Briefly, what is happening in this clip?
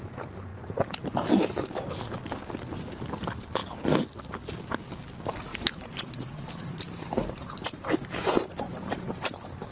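Close-miked eating: a person chewing and biting pieces of glazed roast meat, many irregular sharp clicks and crunches, with the meat torn apart by gloved hands.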